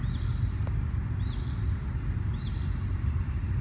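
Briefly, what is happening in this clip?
Outdoor ambience: a steady low rumble throughout.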